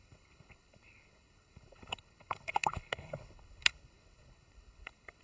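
Lake water sloshing and splashing against a camera held at the surface, with a cluster of sharp knocks and clicks between about two and four seconds in, the loudest near the end of that cluster.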